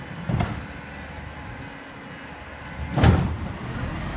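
Recycling garbage truck idling while its automated cart lifter raises and tips a plastic recycling cart, with loud clunks about three seconds in and again near the end as the cart is dumped into the hopper.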